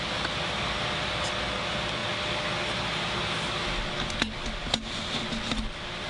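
Steady fan-like background noise with a faint hum, and a couple of light clicks about four and a half and five seconds in as an Allen wrench tightens a screw in the crossbow's crank assembly.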